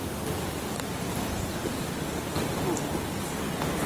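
Steady outdoor background hiss, with a couple of faint clicks about a second in and near the end.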